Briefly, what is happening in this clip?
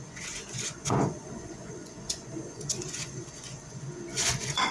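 Scattered knocks and clinks of hands packing herring pieces and onion into a glass jar on a table, with brief soft rustling.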